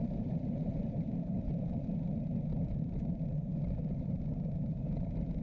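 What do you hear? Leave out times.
Model train rolling along the track, heard as a steady rumble of wheels on rail and running gear from a camera riding on the train.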